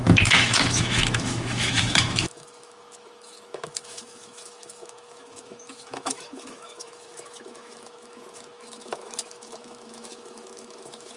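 Rapid small clicks and scrapes of repair tools being handled on a smartphone's glass back cover for about two and a half seconds, then the sound cuts off abruptly to near silence with a few faint ticks.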